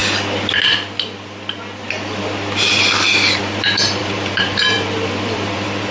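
Light clinks and taps on a plate while food is eaten by hand: one sharp tap about half a second in and a quick cluster of them between three and a half and four and a half seconds in, over a low steady hum.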